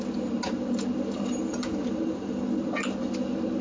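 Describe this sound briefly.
Sauce cooking in a pan on the stove, popping now and then: a few sharp, irregular pops.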